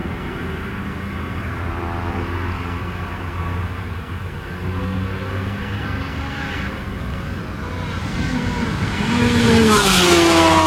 Scarborough UK - Scarborough Road Races 2017 ...
Cock o' the North Road Races ... Oliver's Mount ... ultra lightweight / lightweight motorbike qualifying ...